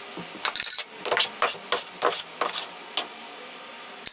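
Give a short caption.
Hand woodworking on softwood: a hand plane, or a similar hand tool, scraping along a board in separate strokes with pauses between them.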